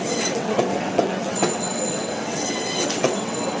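Band saw running with a steady hum and a high whine, its blade cutting through a silver carp body in short bursts of high-pitched noise as it passes through flesh and bone. A few sharp clicks.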